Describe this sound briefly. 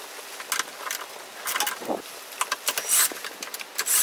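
Short bursts of a Ryobi cordless power tool spinning out the strut top mount bolts, among irregular clinks and knocks of metal parts.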